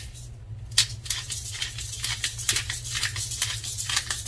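Fingers sprinkling seasoning over raw chicken pieces in a plastic bowl and rubbing it in, a quick irregular run of short, light scratchy rustles.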